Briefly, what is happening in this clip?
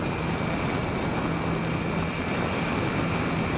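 Radian electric motor glider's brushless motor and propeller running under power, heard from a camera mounted on the fuselage: a steady motor whine over a loud rush of airflow. The whine steps up and down in pitch a few times.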